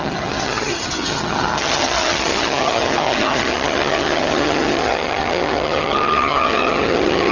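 Race car engines with tyre skidding. About one and a half seconds in, the sound cuts to a dense, noisy mix of engines and shouting crowd voices from a stock-car racing crash.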